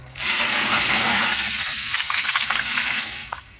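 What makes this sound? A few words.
water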